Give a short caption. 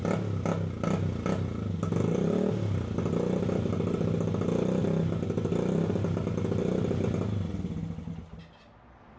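Honda XR100 motorcycle's single-cylinder four-stroke engine running on a freshly cleaned carburettor and new spark plug, the revs rising and falling a little as the throttle is worked.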